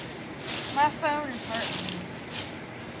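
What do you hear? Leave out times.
Dry fallen leaves rustling and crunching in scattered short crackles under a Yorkshire terrier puppy's paws and a person's feet.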